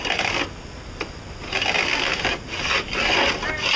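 Pencil scraping along a fiberglass hull against a spirit level in several short strokes, marking a cut line.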